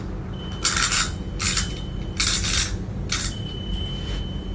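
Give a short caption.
About seven short, light clinking rattles at irregular intervals.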